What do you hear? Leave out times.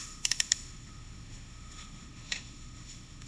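A few sharp metallic clicks from a ratcheting band-type piston ring compressor as it is tightened around a piston, squeezing the rings into their grooves.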